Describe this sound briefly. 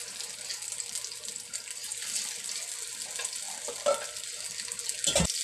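Tilapia pieces frying in hot oil in a non-stick wok, a steady sizzle throughout.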